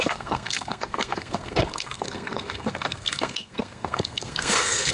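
Close-miked chewing and biting of food: a quick, irregular run of crunches and wet mouth clicks, with a longer crunching noise about four and a half seconds in.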